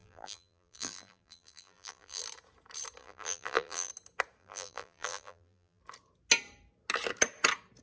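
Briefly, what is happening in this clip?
Hand ratchet clicking in short irregular runs, driving an ignition coil's hold-down bolt back in by hand.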